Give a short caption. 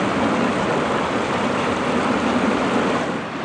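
River water rushing over a rapid.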